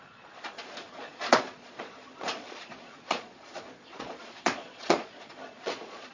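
Irregular thumps of a person dancing, feet stomping on a wooden floor, about one a second, the loudest about one and a half seconds in.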